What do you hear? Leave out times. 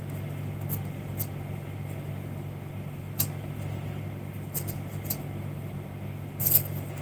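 Scattered small clicks and scrapes of thread being wrapped tightly around a clear plastic tubing hoop and the tube being handled, over a steady low hum.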